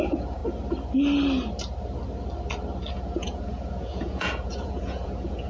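Person eating microwaved potato starch with the mouth closed: a short murmured hum about a second in, then faint mouth clicks and one sharp click past the middle, over a steady low electrical hum.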